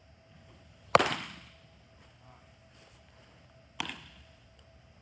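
Two sharp smacks of a baseball into a leather glove, about three seconds apart, echoing through a large indoor training hall; the first is the louder.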